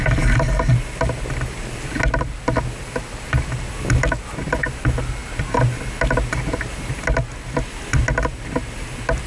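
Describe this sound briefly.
Handling noise on a handheld camera carried while walking: irregular knocks, clicks and rustles over a steady low rumble.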